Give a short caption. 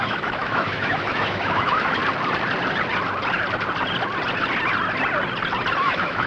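A swarm of bats: a dense, unbroken mass of high squeaking and chittering that holds steady.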